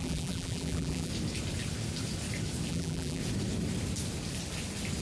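Steady rain falling, a continuous noise heaviest in the low end, with a few faint ticks scattered through it.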